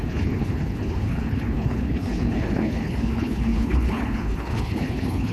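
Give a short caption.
Loaded container flatcars of a long freight train rolling past close by: a steady rumble of steel wheels on the rails, with many clicks and clanks of the wheels over the rail joints.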